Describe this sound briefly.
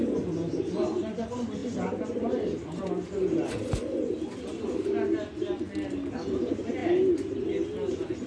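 Domestic pigeons cooing in low, warbling, overlapping coos that keep going.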